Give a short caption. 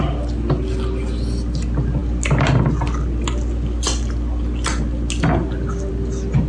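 Biting and chewing corn on the cob coated in crushed Takis, heard close up: about ten sharp crunches scattered among the chewing. A steady low hum runs underneath.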